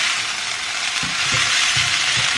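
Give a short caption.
Noodles and vegetables sizzling in a hot wok while being tossed with a metal spatula, with irregular knocks and scrapes of the spatula against the pan over a steady frying hiss.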